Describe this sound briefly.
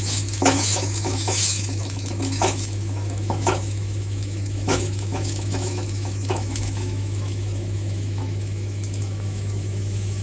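Fried onion, ginger and garlic sizzling in hot oil in a kadhai while a wooden spatula scrapes them out of the pan, with repeated clicks and scrapes of wood on the pan.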